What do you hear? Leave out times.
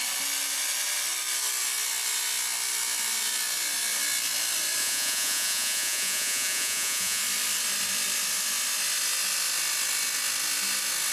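Hand-held circular saw running a DeWalt abrasive cut-off wheel through 16-gauge stainless steel sheet: a loud, steady grinding with a strong high hiss, held without a break.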